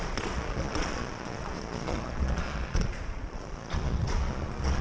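Inline hockey play heard from a player-worn GoPro: skate wheels rolling on a plastic tile floor under a steady low rumble, with scattered sharp clacks of sticks and puck.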